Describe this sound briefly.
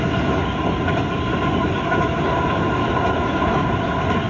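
Keio 5000 series commuter train running at speed, heard from inside the passenger car: a steady rumble of wheels on rail with a constant droning hum over it.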